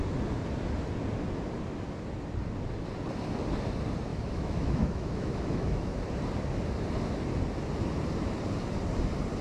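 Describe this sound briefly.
Sea surf washing against a rocky shore, with wind on the microphone.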